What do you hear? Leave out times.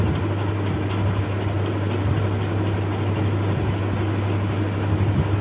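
Steady low hum with a light hiss, unchanging throughout.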